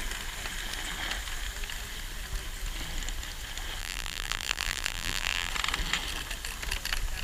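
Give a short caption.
Dog sled gliding over a snowy trail behind a husky team: a steady hiss of the runners on the snow, with a low rumble and scattered crackles and clicks.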